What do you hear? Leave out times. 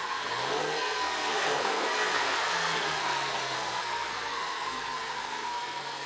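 Ford Mustang's four-cylinder engine running through a custom stainless-steel exhaust with cutout valves, revved several times so the pitch rises and falls between steadier stretches.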